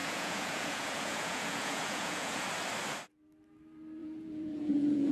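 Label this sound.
waterfall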